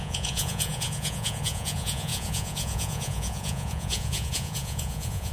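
Whole almonds being grated on a small handheld metal grater, a steady run of repeated rasping strokes.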